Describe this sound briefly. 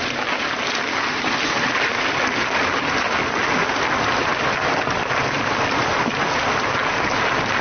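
Mountain bike tyres crunching over loose gravel as a group of riders climbs past, a dense rustling with many small clicks that slowly grows louder.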